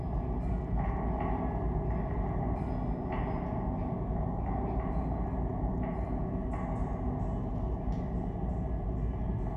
Old suspension bridge, Fort Calgary Park mainstays
mainstay cables of the small pedestrian suspension bridge recorded with contact mics